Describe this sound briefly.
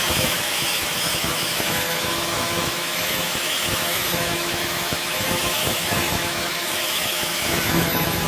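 Angle grinder with an abrasive disc grinding the edge of a forged bearing-steel knife blade: a steady, harsh metal-on-abrasive grinding noise over the motor's whine.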